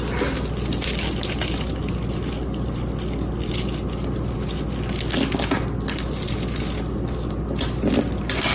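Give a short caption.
Glass bead jewelry being handled and sorted.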